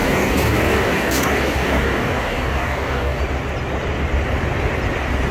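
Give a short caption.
Steady wash of sea waves and wind, with a low rumble of wind on the microphone.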